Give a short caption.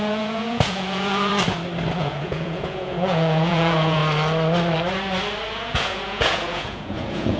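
Turbocharged four-cylinder World Rally Cars driven hard through bends. The engine pitch climbs through the gears and drops on braking and downshifts, again and again, with scattered sharp pops from the exhaust.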